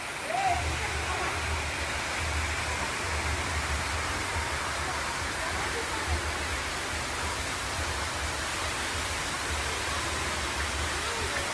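Steady rush of running water in a water-park pool, with an uneven low rumble of wind on the microphone and faint distant voices.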